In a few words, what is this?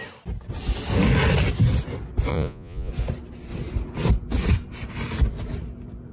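vacuum cleaner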